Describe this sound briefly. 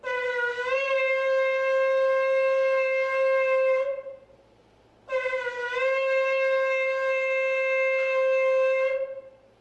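A shofar (ram's horn) is sounded in a series of long blasts, part of a set of seven.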